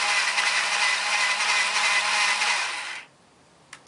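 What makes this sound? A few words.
toy motor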